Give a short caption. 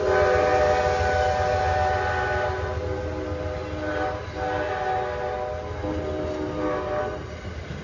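Amtrak GE P42DC locomotives passing close by, the lead unit's multi-chime air horn blowing in long blasts.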